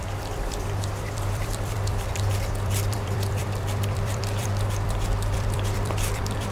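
A cat chewing and biting into a slice of watermelon: quick, irregular clicks of its jaws and mouth, over a steady low hum.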